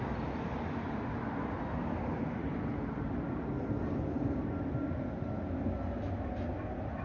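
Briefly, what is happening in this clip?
V3A-93 CH PPC articulated tram moving alongside the platform, its wheels and running gear rumbling on the rails with a faint whine.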